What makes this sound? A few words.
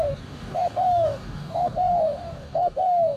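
dove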